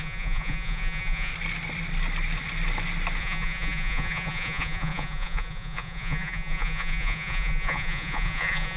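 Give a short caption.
Airflow rushing past a camera mounted on a hang glider's wing in flight.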